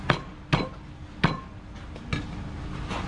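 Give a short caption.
A cleaver chopping on a cutting board: about eight sharp strikes at uneven spacing, each with a short ring.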